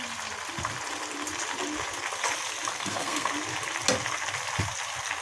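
Macaroni and egg frying in a steel kadai with a steady sizzle, a steel spoon stirring and scraping through it. There is a sharper click of the spoon against the pan about four seconds in.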